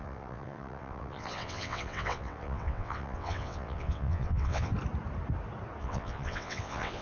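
Water splashing at the lake's edge as a hooked brook trout thrashes at the surface and is scooped into a landing net: a run of short, irregular splashes starting about a second in, heaviest around the middle.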